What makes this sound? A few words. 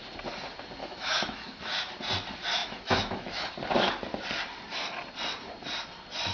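cockatoo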